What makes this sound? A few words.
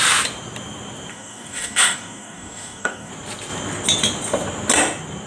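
engine parts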